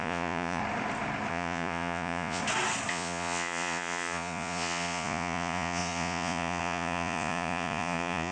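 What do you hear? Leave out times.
Fire engine's engine running at a steady pitch.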